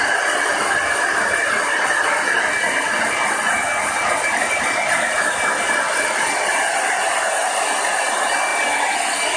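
Hand-held hair dryer blowing steadily, a constant rush of air with a thin high whine from its motor.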